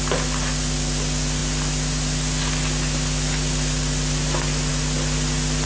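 Steady electrical hum with hiss, the background noise of an old television soundtrack, with a few faint ticks scattered through it.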